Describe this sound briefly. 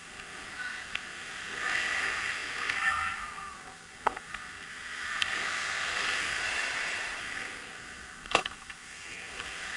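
Steady rush of wind over the camera microphone in paragliding flight, with faint tones that waver in pitch and a few sharp clicks.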